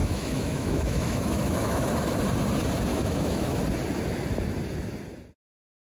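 Ocean surf breaking and washing up a sandy beach, a steady rushing wash that swells a little about two seconds in and stops suddenly about five and a half seconds in.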